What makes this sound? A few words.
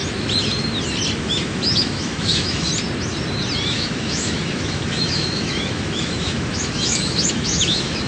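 birds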